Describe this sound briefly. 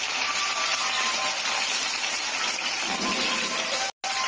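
Elbow macaroni deep-frying in hot oil: a loud, steady sizzle with scattered small pops, stirred with a wire skimmer.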